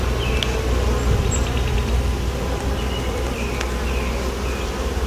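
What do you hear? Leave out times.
Honey bee colony humming steadily from an open hive while a frame is lifted out, with a few light clicks from the frame and hive tool.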